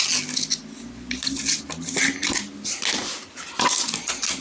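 A scatter of faint clicks and rustles from trading cards in plastic sleeves and hard holders being handled and shuffled.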